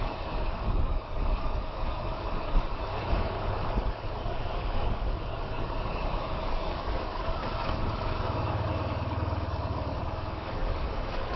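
Honda VFR1200X Crosstourer's V4 engine running as the motorcycle rides along a winding road, heard from the rider's position as a steady low rumble.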